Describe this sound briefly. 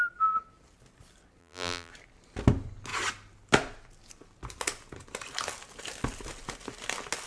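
Foil trading-card packs being torn open and crinkled by gloved hands.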